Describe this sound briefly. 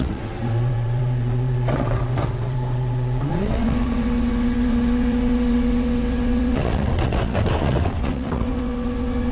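Refuse truck's diesel engine running under load, its pitch holding steady and stepping up and down several times.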